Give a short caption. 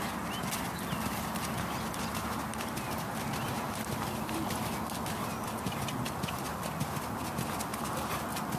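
A horse's hooves beating on soft dirt arena footing as it lopes under a rider, a continuous run of dull hoofbeats.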